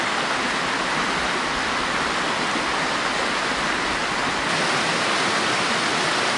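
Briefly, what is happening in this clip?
Steady rushing of a forest stream's flowing water, with no other event standing out.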